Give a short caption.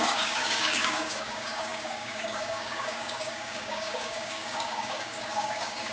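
Toilet flushing.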